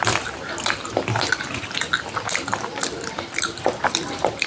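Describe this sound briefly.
Close-miked chewing, lip smacks and mouth clicks of someone eating kochuri, deep-fried puffed bread, with potato-chickpea curry by hand, with crackles as the crisp bread is torn.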